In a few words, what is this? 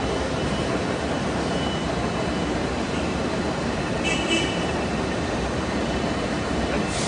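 vertical lathe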